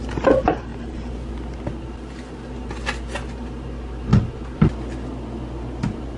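Scattered knocks, clicks and packaging crinkles from raw sausage links being taken from their plastic-wrapped tray and laid into a nonstick frying pan on a glass-top stove, with two low thumps about four and a half seconds in.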